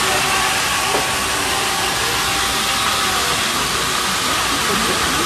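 Handheld electric power tool running steadily on an ice sculpture, a constant whirring hiss with a faint steady whine, with crowd chatter underneath.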